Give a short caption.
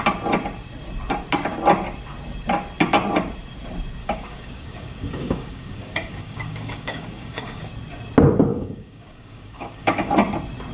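A 3/8-inch coarse-thread tap being turned by hand with a tap wrench, cutting a thread in a part held in a lathe chuck: irregular clicks and creaks as the wrench is worked round.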